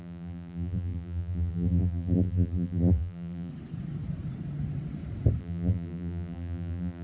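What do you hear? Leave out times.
Outdoor wind rumbling on the microphone.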